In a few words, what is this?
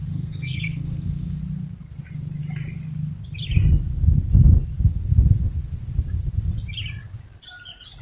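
bird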